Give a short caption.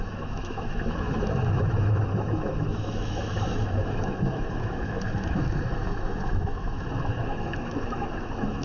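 Underwater recording with a steady rush of water and fine crackling, and a scuba diver's regulator breathing.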